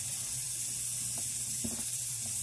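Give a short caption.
A spoon scraping and knocking against a stainless steel bowl as stiff flour-and-cornmeal dumpling dough is mixed, giving a scattering of sharp clicks. A steady hiss and a low hum run underneath.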